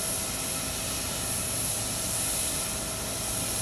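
Steady jet whine and rushing noise from a parked airliner: a high hiss over a low rumble, with no breaks.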